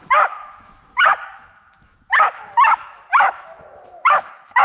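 A mountain feist barking treed: about seven sharp, high barks at an uneven pace, each trailing off in an echo. It is the sign that the dog is holding an animal up a tree, which the hunter takes for a possum or a raccoon.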